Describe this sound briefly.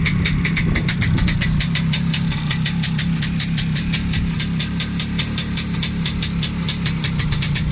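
1966 Suzuki B105P Bear Cat's two-stroke single-cylinder engine idling steadily, with a rapid, even firing beat.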